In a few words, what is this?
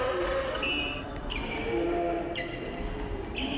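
basketball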